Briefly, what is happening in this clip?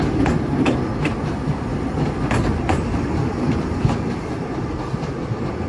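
Narrow-gauge steam locomotive pulling away with its cylinder cocks open.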